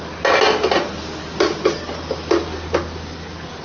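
A metal utensil clicking and tapping against a steel plate: a quick cluster of taps about half a second in, then a few scattered single taps.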